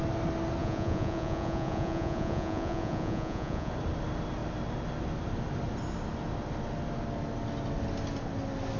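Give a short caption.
Cooling fan of a Volvo B9TL Wright Eclipse Gemini double-decker bus whining at a steady pitch over engine and road noise inside the bus.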